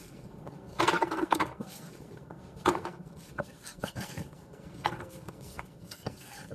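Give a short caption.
A chef's knife chopping an onion on a wooden cutting board.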